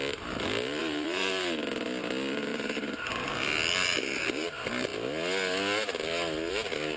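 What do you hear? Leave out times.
Dirt bike engine heard up close from the bike itself, revving up and dropping back again and again as the rider accelerates and brakes around the turns of a motocross track.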